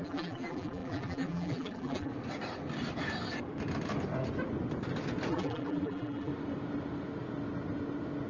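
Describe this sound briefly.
Hyundai 305LC crawler excavator's diesel engine running steadily under load as it tracks onto a lowboy trailer, with its steel tracks clanking.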